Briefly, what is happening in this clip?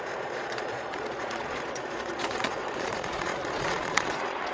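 Steady road and cabin noise from a car driving through snow spray on a snowy highway.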